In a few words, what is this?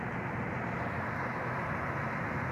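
diesel locomotive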